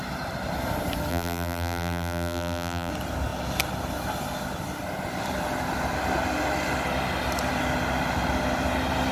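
Hidromek hydraulic crawler excavator running under load while digging: a steady diesel engine hum with the hiss and whine of the hydraulics. A single sharp knock about three and a half seconds in, with a couple of fainter ticks around it.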